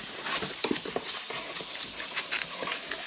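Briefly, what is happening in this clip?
Packaging crackling and rustling as a gift mug is worked out of its cardboard box, a dense run of crinkles with sharp clicks and knocks.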